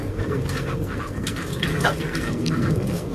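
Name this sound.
chicken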